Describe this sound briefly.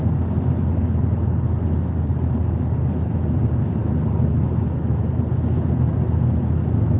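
Car driving through a road tunnel, heard from inside the cabin: a steady low rumble of tyres and engine.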